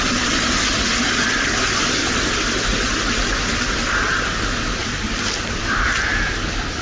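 Shallow stream trickling over a stony path, a steady watery hiss, with two short clicks about two-thirds of the way through.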